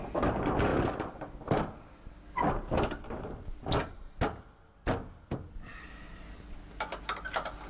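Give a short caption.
Hinged metal orange hazard-warning plate on a box trailer being folded and handled.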